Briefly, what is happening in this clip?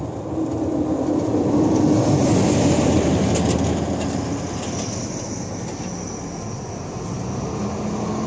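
Shacman dump truck driving past on a gravel haul road.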